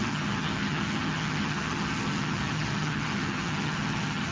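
Tour boat's engine running steadily at cruise: a low, even hum under a loud, steady rushing noise.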